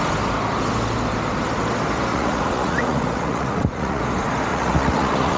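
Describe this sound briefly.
Steady road traffic noise from cars driving past on a multi-lane road.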